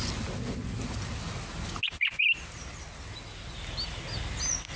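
Red-whiskered bulbuls at the nest giving short high chirps: a few loud ones about two seconds in, then faint squeaks in the second half. A steady low rumble lies underneath.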